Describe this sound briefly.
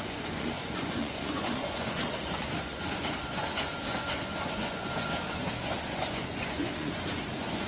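CSX freight train of empty gondola cars rolling past, its steel wheels clattering on the rails over the steady drone of its GE diesel locomotives working.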